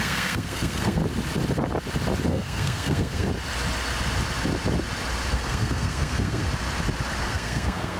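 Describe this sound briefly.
A heavy-duty pickup tow truck's engine idling steadily.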